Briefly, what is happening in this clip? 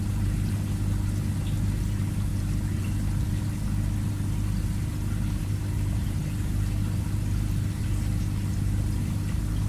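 Aquarium filter or pump running: a steady low hum under a continuous trickle of moving water.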